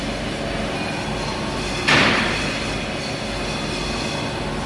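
Mazak SQT-250 MSY CNC lathe running with a steady hum. About two seconds in there is a sudden, loud mechanical clunk with a rushing noise that dies away within half a second.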